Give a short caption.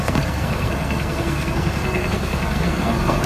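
An engine idling: a steady low rumble with even pulses.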